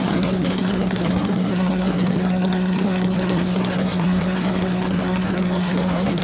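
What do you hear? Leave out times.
Gyrocopter's engine and propeller droning steadily in flight, holding one low pitch, over a loud rushing noise of air.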